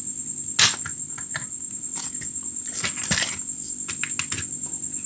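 Small clicks and light rattling of metal split rings and treble hooks being picked out of a clear plastic tackle box, with one sharp click about a second in.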